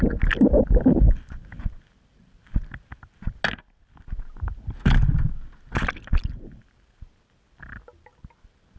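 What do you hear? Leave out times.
Underwater sound picked up by a GoPro in its housing as it is lowered into dock water on a magnet-fishing rope.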